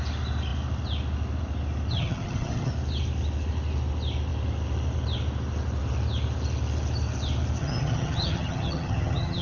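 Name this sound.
bird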